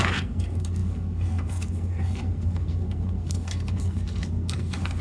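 Light rustling and scattered small clicks of hands handling a paper banknote and a wallet, with a short rustle at the start, over a steady low hum.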